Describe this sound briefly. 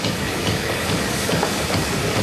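Steam locomotive running slowly past.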